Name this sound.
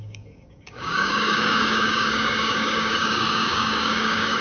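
heat gun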